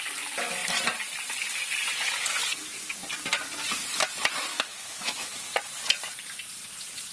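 Vetki fish pieces deep-frying in hot mustard oil in a large wok, a dense sizzle while the fried pieces are lifted out with a metal slotted spoon. About three seconds in the sizzle thins to scattered sharp crackles and pops.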